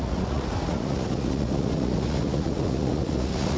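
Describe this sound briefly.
Sea surf washing in and swirling around concrete pier pilings, a steady rushing with heavy wind buffeting on the microphone.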